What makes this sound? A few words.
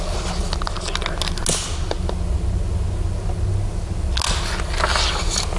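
lighter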